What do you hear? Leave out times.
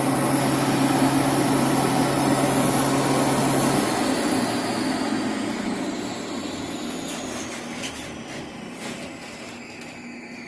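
Carrier gas furnace's ECM draft inducer motor running steadily with a hum.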